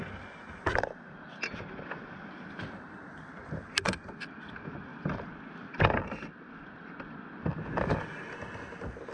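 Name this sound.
kayak paddle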